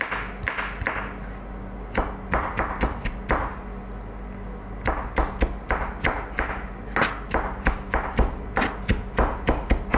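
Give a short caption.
Kitchen knife chopping onion on a plastic cutting board.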